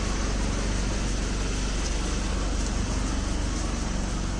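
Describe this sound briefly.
Street traffic.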